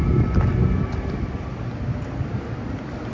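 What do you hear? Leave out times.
City street traffic: engine rumble and tyre noise from cars and a double-decker bus passing close, rising and falling as vehicles go by, with voices of passersby.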